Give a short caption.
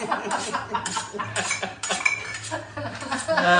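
Cutlery and dishes clinking and knocking while a jerky marinade is mixed.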